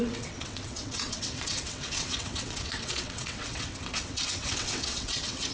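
Bristles of a handheld facial cleansing brush scrubbing cleanser-covered skin: faint, quick, irregular scratchy strokes that run from about half a second in until just before the end.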